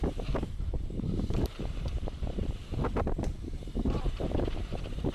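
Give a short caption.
Wind buffeting the microphone of a camera on a bike ridden fast over a dirt trail, with tyres rumbling on the dirt and many short knocks and rattles from the bike over bumps and jumps.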